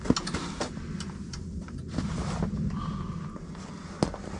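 Handling noise inside an ice-fishing shelter: scattered sharp knocks and rustles from people shifting on their chairs and handling jigging rods, the loudest knock about a third of a second in, over a steady low hum.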